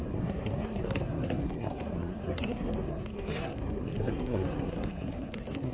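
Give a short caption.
Mountain bike descending a dusty, rocky dirt trail: steady noise of knobby tyres on dirt and gravel, with the bike clattering and knocking over rocks and bumps.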